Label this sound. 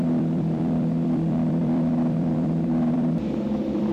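race car engine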